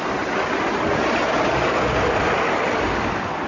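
Road traffic: a vehicle passing on the street, its noise swelling to a peak about halfway through and fading off near the end.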